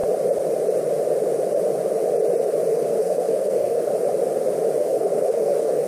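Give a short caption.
Muffled, steady rush of flowing river water heard through an underwater camera housing.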